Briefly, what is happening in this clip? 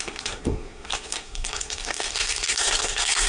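Foil wrappers of Panini Donruss basketball card packs crinkling and tearing as they are opened by hand. The crackle is continual, with a few sharper clicks as cards are handled.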